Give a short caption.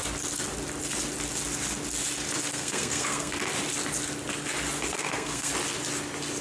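Irregular rustling and scraping as a tourniquet strap is pulled tight and fastened around a manikin's thigh.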